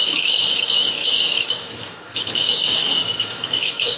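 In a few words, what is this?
hand mixer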